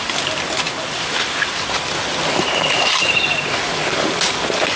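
Forest ambience with scattered light rustles and clicks, and one brief high chirp about three seconds in.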